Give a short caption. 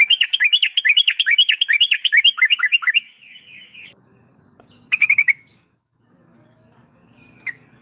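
Yellow-vented bulbul calling: a few short notes.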